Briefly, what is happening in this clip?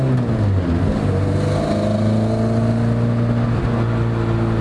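1992 Honda Accord's four-cylinder engine breathing through individual throttle bodies, heard from inside the car while driving.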